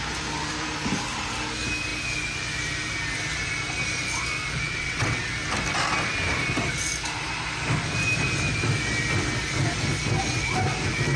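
Small toy motors whirring steadily with a faint wavering whine. About five seconds in come a few sharp clicks as the LEGO roller coaster's train is handled at the station, then a rapid clatter from the model as the train climbs the lift hill.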